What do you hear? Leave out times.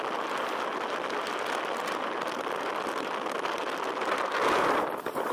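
Steady rushing wind and road noise while riding a motorcycle at speed.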